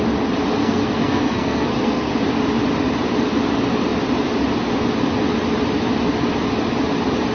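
Electric train at the platform giving off a steady hum and whirr, a constant low tone running through it with no change in level.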